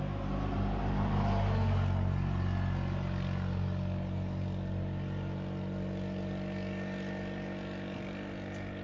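An engine drones steadily at a fairly constant pitch, swelling to its loudest about a second in and then slowly fading.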